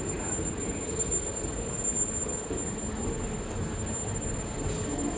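Steady mechanical rumble of a London Underground station, with a thin high-pitched whine held throughout.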